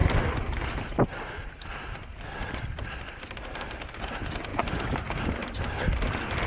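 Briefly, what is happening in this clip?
Wind rumbling on the microphone and the clatter of an electric mountain bike ridden fast over rough ground.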